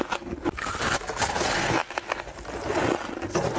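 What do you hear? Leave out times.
Close-up crunching and chewing of packed powdery ice, mouthful after mouthful in quick succession.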